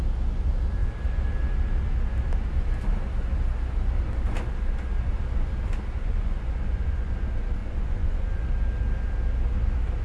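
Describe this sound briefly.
Double-decker bus running, heard from inside the upper deck: a steady low engine and road rumble with a faint high whine that comes and goes.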